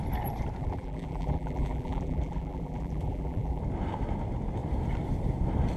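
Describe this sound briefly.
Mountain bike descending a forest dirt trail: steady wind noise on the helmet camera's microphone and tyre rumble, with scattered rattles and knocks from the bike over the rough ground.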